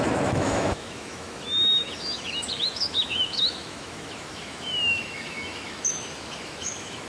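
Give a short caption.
Several small birds chirping, with many short whistled notes and quick slides in pitch.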